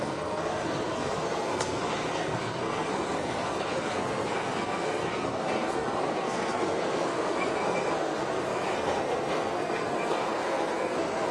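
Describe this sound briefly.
R62A New York City subway car running at speed through a tunnel, heard from inside the car: a steady, loud rumble of steel wheels on rail, with a few faint clicks from the track.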